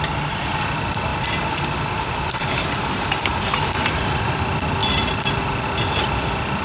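Charcoal briquettes clinking and scraping against a steel folding shovel and the stainless steel mucket's lid as coals are scooped up and set on top: scattered light clinks, with a louder scraping clatter near the end.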